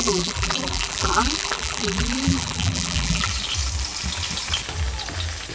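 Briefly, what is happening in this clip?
Metal tongs and forks clicking and scraping on a plate as crispy fried chive rice cakes are torn apart and eaten, with a steady crackly crunching.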